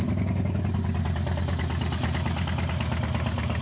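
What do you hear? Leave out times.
Harley-Davidson Super Glide's air-cooled V-twin running at low revs just after being started.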